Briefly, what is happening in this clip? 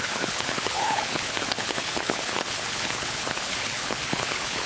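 Steady rain falling on tree leaves, with many separate drops striking close by, and a few faint short chirps now and then.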